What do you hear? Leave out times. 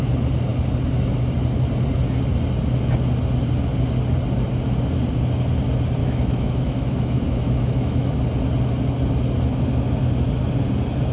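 Steady drone of a jet airliner's engines and airflow heard inside the passenger cabin during the climb after takeoff, with a strong low hum under it.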